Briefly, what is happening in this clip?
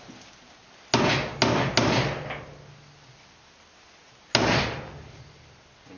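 Steel tools and parts knocking and clattering against a metal injector clamping stand and workbench as they are handled.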